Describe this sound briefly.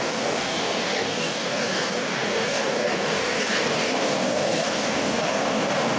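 Ocean surf breaking and whitewater washing up the sand, a steady rushing noise that swells louder and eases off as the waves come in.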